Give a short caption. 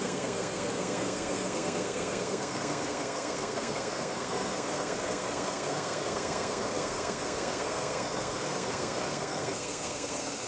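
Kearney & Trecker (K&T) milling machine with a vertical head running a roughing end mill through the steel of a railroad rail. A loud, steady cutting noise with the hum of the mill's drive under it and a high hiss over it.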